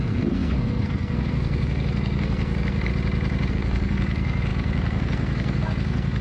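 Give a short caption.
Ducati V4 Speciale motorcycle engine heard from the saddle.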